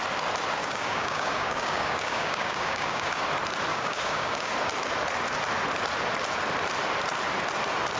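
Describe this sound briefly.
Speedball rackets striking tethered balls in rapid succession: a fast, unbroken run of sharp hits that blur into a steady hiss.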